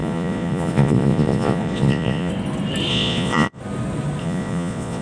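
Hand scooping oily, masala-coated raw mango pickle pieces from a steel bowl and dropping them into a glass jar: soft wet squishes, scrapes and small knocks. A single sharp click comes about three seconds in.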